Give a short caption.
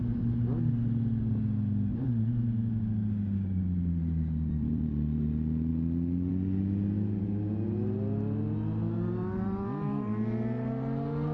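Motorcycle engine heard from the rider's own bike while riding.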